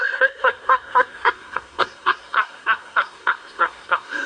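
A person laughing in a high-pitched, rhythmic 'ha-ha-ha', a long run of even pulses about three or four a second that trails off near the end.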